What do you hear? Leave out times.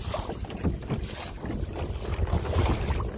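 Wind buffeting the microphone over water splashing around a kayak, with scattered knocks and rustles of handling.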